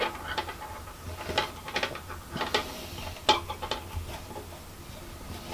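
Nylon paracord being handled and pulled through a cobra knot by hand: light rustling and sliding with scattered soft clicks, the sharpest about three seconds in.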